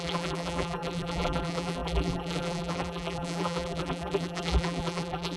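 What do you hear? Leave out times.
Freight train hauled by a JR Freight EF210 electric locomotive rolling past, with a train of container flat wagons: a steady rumble with the wheels clacking over the rail joints.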